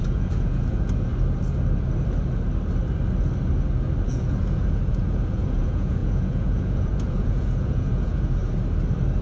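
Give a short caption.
Car ferry's diesel engines droning, heard aboard as a steady low rumble with an even hum.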